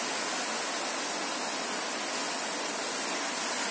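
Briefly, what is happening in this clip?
Heavy rain falling, a steady even hiss.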